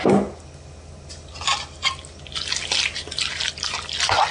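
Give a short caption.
A slotted spoon and fork stirring and tossing creamy fettuccine in a nonstick skillet.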